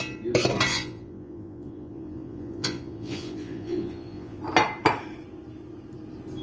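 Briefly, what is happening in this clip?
Utensil clinking and scraping against a glass baking dish while macaroni and cheese is stirred and spread in it.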